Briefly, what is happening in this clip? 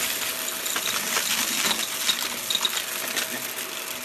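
Shark upright vacuum cleaner running while sucking up a pile of hard, crunchy debris from carpet: a steady motor hum under a dense stream of crackling and rattling clicks as the bits are pulled up through the machine.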